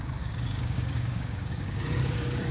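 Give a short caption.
A line of motorcycles riding past one after another, their engines running steadily, the sound swelling several times as individual bikes go by.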